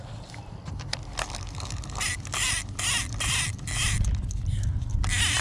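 Fishing reel cranked in short rasping strokes, about five in a row, followed by handling noise near the end.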